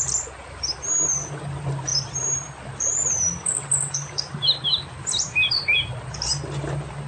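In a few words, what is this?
birds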